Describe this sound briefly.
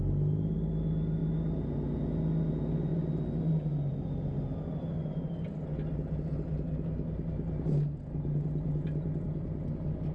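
Semi truck's diesel engine running steadily at low speed, with a faint whine that rises and falls in pitch.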